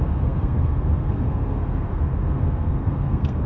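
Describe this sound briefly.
Steady road and engine noise of a car at highway speed, heard from inside the cabin.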